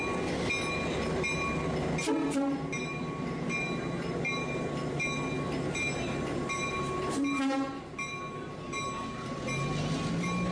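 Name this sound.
diesel locomotive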